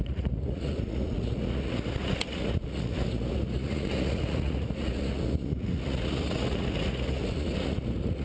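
Wind buffeting an action camera's microphone as a skier runs downhill at speed, a steady rumbling rush, with the hiss of skis carving on packed snow underneath.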